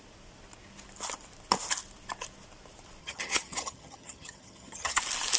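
Handling of a cardboard box being opened, with scattered light clicks and scrapes, then a plastic bag crinkling for about the last second as a wrapped part is pulled out.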